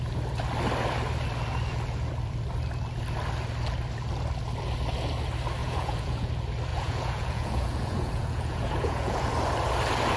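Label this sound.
waves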